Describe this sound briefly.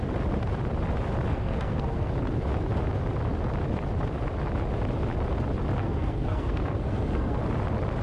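Steady wind and road noise from a moving vehicle, with wind rumbling on the microphone.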